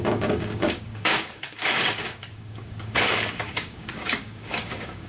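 Handling and scuffling noises: a quick run of small clicks, then several short rustling bursts, over a steady low hum.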